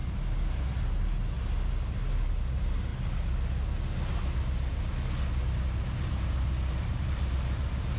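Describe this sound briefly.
A tour boat's engine running with a steady low hum, over the rush of water along the hull and wind on the microphone.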